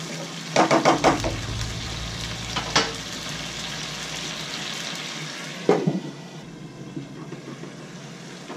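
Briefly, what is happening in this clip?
Broccoli and carrots sizzling in a wok as they are stir-fried, with a utensil scraping and knocking against the pan.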